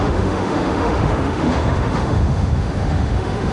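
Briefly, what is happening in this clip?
Hong Kong double-deck electric tram running along street track, heard from its top deck: a steady rumble of wheels on the rails and running gear.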